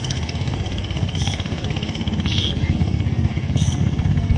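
An engine runs steadily with a low, rapidly pulsing rumble, with a few short high chirps over it.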